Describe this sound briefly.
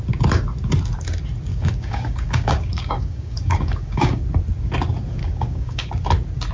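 German shorthaired pointer chewing and gnawing on an air-dried whole pig foot with the hair on: irregular crunching and cracking of dried skin and bone.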